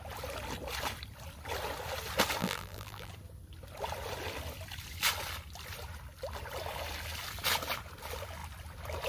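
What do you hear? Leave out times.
Water splashing and streaming off a cast net as it is pulled up out of a pond, with sloshing from wading legs.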